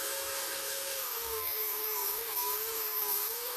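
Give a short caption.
An electric power tool's motor running steadily.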